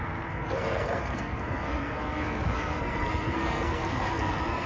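Radio-controlled model boat running on the water: a faint steady whine from its brushless electric motor over a hiss of wind and water.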